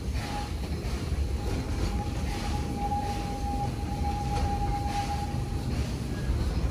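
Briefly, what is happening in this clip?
Narrow-gauge steam train running, heard from aboard a passenger car: a steady low rumble with clicking of wheels over rail joints.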